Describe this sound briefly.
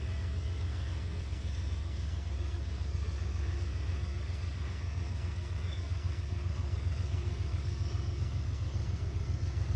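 Gravel train led by an Iowa Interstate diesel locomotive moving along the track.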